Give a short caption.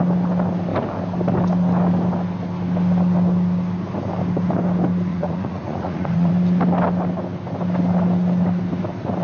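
Passing general cargo ship's diesel engine.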